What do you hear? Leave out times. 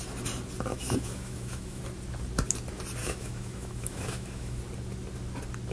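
Light scattered clicks and taps of small laser-cut plywood pieces being handled and pressed into slots in a plywood disc.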